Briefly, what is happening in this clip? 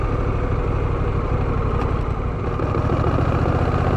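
Honda Rebel 1100 DCT's parallel-twin engine running at low revs, its pitch stepping up and down several times.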